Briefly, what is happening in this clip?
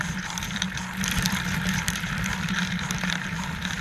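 29er mountain bike being ridden down a dirt trail: tyres on dirt and loose stones with the bike rattling and clicking over the bumps.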